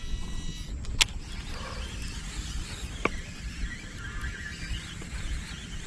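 Shimano Scorpion DC 150XG baitcasting reel's digital-control brake whining as the spool spins on a cast: several high tones glide slowly down and fade out about half a second in. Then a sharp click about a second in and another about two seconds later, over a low wind rumble.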